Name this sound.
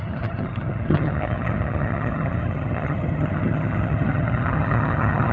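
truck engine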